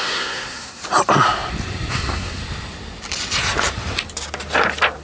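Wires and small connectors being handled and moved around a 3D printer's control board: irregular rustling with a sharp click about a second in and several short scrapes and taps near the end.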